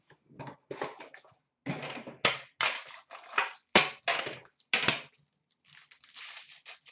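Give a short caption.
Foil card-pack wrappers and trading cards being handled.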